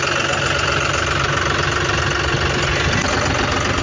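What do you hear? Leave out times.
John Deere tractor's three-cylinder diesel engine running steadily, loud and close from the driver's seat.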